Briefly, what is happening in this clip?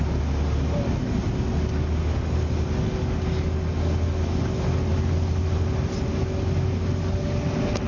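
Cabin noise of a Bombardier CRJ900 at high power on the runway: the rear-mounted turbofan engines whine.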